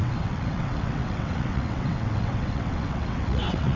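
Steady low outdoor rumble, then about four seconds in a single sharp crack of a cricket bat striking the ball on a full swing.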